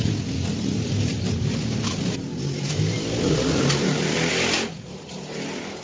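Yamaha Sniper 150's single-cylinder engine running and being revved, rising in pitch from about two and a half seconds in, then dropping back to a quieter idle about four and a half seconds in.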